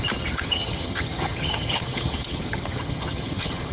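A steady high-pitched insect trill, with several sharp clicks and snaps: a cluster in the first half second and a few single ones later.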